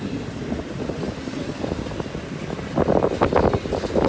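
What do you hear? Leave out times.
Double-stack intermodal freight cars rolling past close by: steel wheels rumbling and clicking over the rail.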